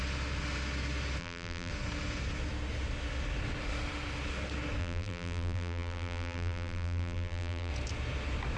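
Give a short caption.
Kobelco SK210 hydraulic excavator's diesel engine running steadily under working load, a constant low rumble with a steady hum.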